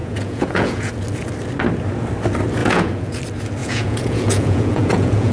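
Plastic push pins being pulled out of the radiator support cover with push pin pliers: a few separate sharp clicks and snaps, the loudest about three seconds in, over a low steady hum.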